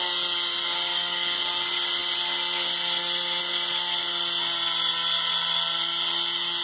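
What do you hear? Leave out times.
Small CNC router spindle running steadily as its bit carves into a wooden block: a steady motor whine with the hiss of the cut.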